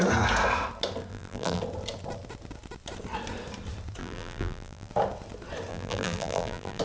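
Pliers working the rusty union nut of a boiler circulation pump: metal clicks and scrapes of the jaws on the nut. A louder rasping sound comes about half a second in, and scattered knocks follow.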